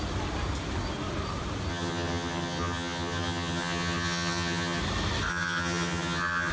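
Outdoor background: a steady low rumble with a few short bird chirps, the two loudest near the end.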